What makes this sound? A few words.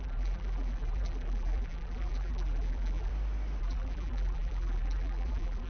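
computer mouse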